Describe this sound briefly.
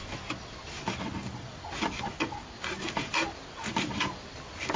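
Kitchen knife slicing cooked sausage on a plastic cutting board.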